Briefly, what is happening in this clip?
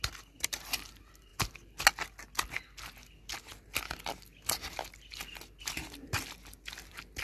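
Eggplant, onion and green chillies being mashed by hand in a metal bowl.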